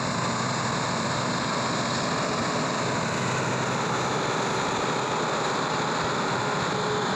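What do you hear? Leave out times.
Combine harvester running steadily while cutting wheat: its diesel engine and threshing machinery make one continuous, even drone with a low hum.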